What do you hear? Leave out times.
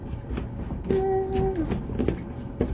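Scattered plastic clicks and rattles of a measuring cap being handled and put back on a plastic liquid-detergent bottle.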